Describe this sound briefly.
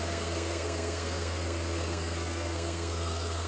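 Cook's AC36 hydraulic portable bandsaw mill running steadily under load as its sawhead feeds down a log, cutting a 1½-inch board: a steady engine drone with the band blade sawing through the wood.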